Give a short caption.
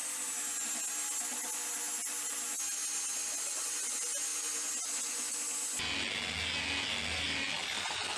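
An electric angle grinder fitted with a hook-and-loop sanding disc, running and sanding along an axe's epoxy handle.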